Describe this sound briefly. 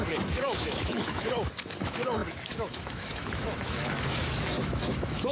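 Footsteps hurrying on pavement with clothing and gear rustling, as officers close in on foot.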